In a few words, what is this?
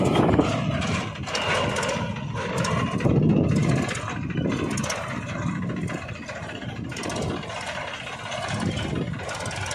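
tractor engine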